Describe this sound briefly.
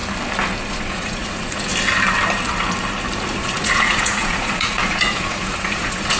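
Marinated chicken pieces frying in hot oil in a pan, a steady sizzle that grows louder as more pieces go in, with a few light clicks.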